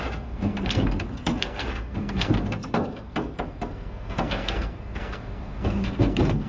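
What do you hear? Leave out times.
Rollback tow truck running with its bed hydraulics and winch working, a steady low engine hum under many irregular metallic clanks and knocks as the wrecked car shifts on the bed.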